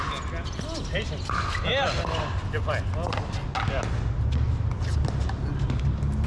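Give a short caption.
Pickleball paddles striking a plastic pickleball during play: a string of sharp pops at irregular intervals.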